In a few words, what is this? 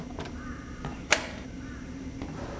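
movement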